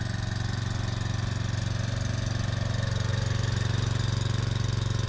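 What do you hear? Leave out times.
Husqvarna HU775BBC walk-behind mower's Briggs & Stratton 7.75 gross-torque single-cylinder engine running steadily as it warms up just after starting. The choke is off and the blade is not yet engaged.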